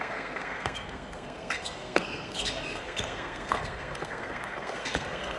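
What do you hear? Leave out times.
Table tennis rally.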